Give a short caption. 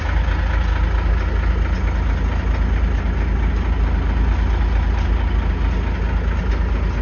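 The Cummins six-cylinder diesel engine of an M925A1 5-ton army truck idling steadily, heard from inside the cab.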